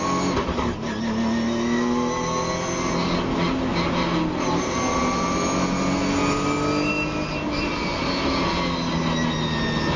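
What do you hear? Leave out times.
Nissan 370Z race car's V6 engine heard from inside the cockpit, accelerating hard with the pitch rising and dropping back at each upshift. It eases off and picks up again through the corners.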